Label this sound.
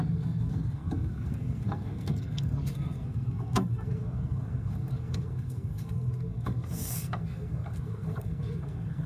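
vehicle engine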